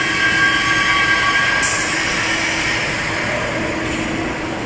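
Aicrane AQ-NLH 10-ton European-standard electric overhead crane running on test, a steady mechanical whine of its drive motors and gearing over a rolling rumble. The whine sinks slightly in pitch and the sound eases a little toward the end.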